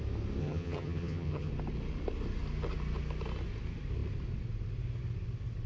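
Motor scooter engine running as the scooter rides slowly, a steady low note that shifts pitch a few times.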